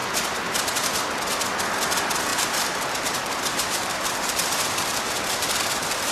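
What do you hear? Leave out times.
Large-ball senko hanabi (Japanese incense-stick sparkler) burning: a fine, faint crackle of sparks from its molten ball over a steady hiss.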